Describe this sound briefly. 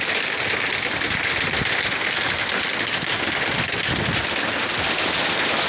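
Heavy hailstorm pelting down: hail and rain striking the ground and foliage as a steady, dense hiss of countless small impacts.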